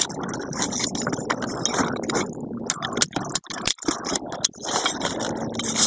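High-tensile fencing wire being handled and worked at a strainer post: a series of sharp metallic clicks and rattles, thickest about halfway through, with a short scraping sound near the end.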